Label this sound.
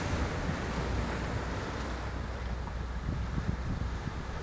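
ocean waves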